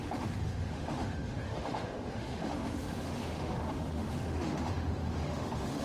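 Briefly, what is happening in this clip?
Double-stack container freight train rolling past close by: a steady rumble of the cars with the wheels clicking over the rail joints in an even rhythm.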